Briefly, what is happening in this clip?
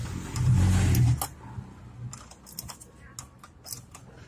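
Scattered small clicks and taps of metal stove fittings being handled as the gas pipe's nipple is worked loose from the burner's ignition unit.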